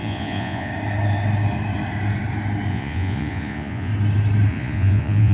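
Double-stack intermodal container train rolling past at speed: a steady low rumble of its cars' wheels on the rails that swells and eases every second or so, with a rushing clatter above it.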